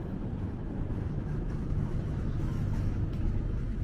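Steady low rumble of urban background noise.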